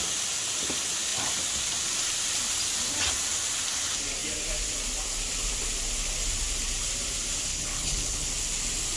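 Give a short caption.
Steady hiss of a thin waterfall spilling down a rock face.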